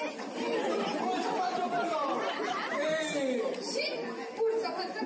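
Speech only: stage actors talking, their voices carried through a large hall's sound system, after a short pause right at the start.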